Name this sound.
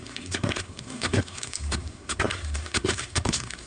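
slime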